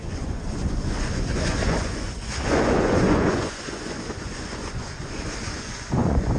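Wind rushing over the microphone and a snowboard hissing through deep powder on a steep descent. There are louder swells about two and a half seconds in and again near the end.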